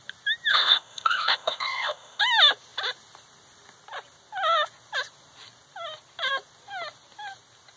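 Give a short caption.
Week-old Shihcockapoo puppies (Cocker Spaniel crossed with Shih Tzu–Toy Poodle) whimpering and squeaking.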